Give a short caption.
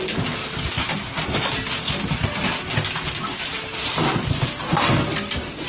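Giant schnauzer puppies jostling at metal feeding bowls in a plastic tub, the bowls clattering and scraping as they eat.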